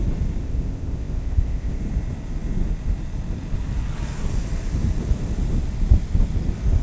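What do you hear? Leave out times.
Wind buffeting the microphone of a moving motorcycle, a loud, unsteady low rumble mixed with road noise.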